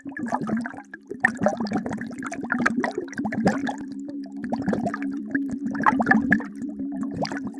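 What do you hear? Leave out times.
Underwater bubbling picked up by a homemade hydrophone: a dense, irregular run of bubble pops and gurgles over a steady low hum.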